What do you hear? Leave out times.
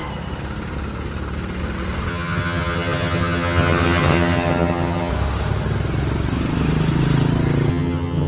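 Motorcycle and scooter engines passing close by on the road.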